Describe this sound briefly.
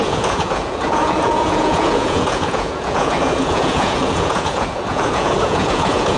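Passenger coaches of an express train rolling past close by at speed, wheels clattering over the rail joints in a steady clickety-clack.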